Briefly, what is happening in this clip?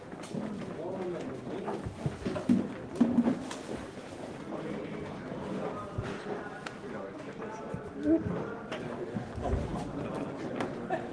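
Indistinct voices of a lacrosse team walking in gear down a corridor, with scattered footsteps and light clicks of equipment.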